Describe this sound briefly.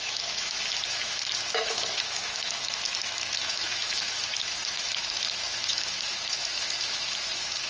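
Fish frying in hot coconut oil in a pan.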